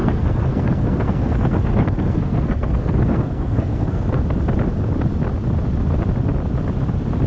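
Wind rushing and buffeting over the microphone of a moving pickup truck, with a steady low rumble of road and engine noise underneath.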